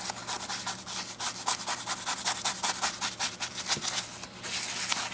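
Small bristle brush scrubbing a leather shift boot lathered with leather cleaner, in quick repeated scratchy strokes, several a second.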